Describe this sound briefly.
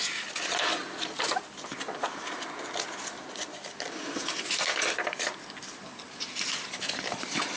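Paper rustling and crinkling as loose sheets of paper ephemera and photo cards are handled and shuffled. The sound comes in short, irregular rustles.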